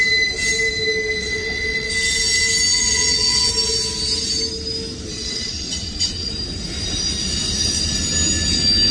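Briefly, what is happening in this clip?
Freight train cars rolling slowly past, their wheels squealing in several high, steady tones over a low rumble and clatter from the trucks.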